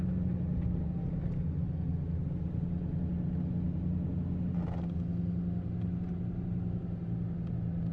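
GMC pickup truck's engine and road noise heard inside the cab while cruising, a steady low drone. A short rush of noise comes about four and a half seconds in.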